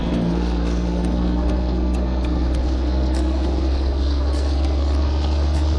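A vehicle engine running steadily with a deep, even drone, and faint scattered ticks over it.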